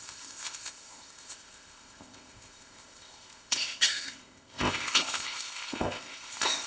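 Gobhi paratha sizzling in oil on a tawa while a steel spoon scrapes across it, spreading the oil. About three and a half seconds in, a spatula scrapes in and turns the paratha over, and from about a second later the sizzling is louder, with a few knocks of the spatula on the pan.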